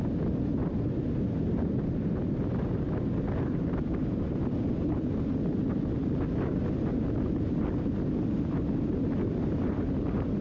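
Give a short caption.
Wind rushing over the microphone of a moving motorcycle, a steady dense low rush with vehicle noise underneath.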